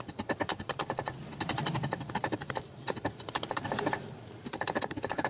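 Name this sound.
wood carving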